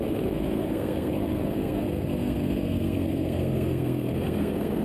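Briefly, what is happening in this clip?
Husaberg FS570 supermoto's single-cylinder four-stroke engine under way, revs climbing and falling through gear changes and off-throttle stretches.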